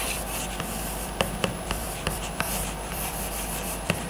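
Chalk writing on a chalkboard: a series of short, sharp taps and faint scrapes at an uneven pace as symbols are written.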